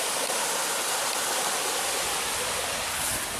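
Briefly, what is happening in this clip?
Steady rushing of a woodland stream's flowing water.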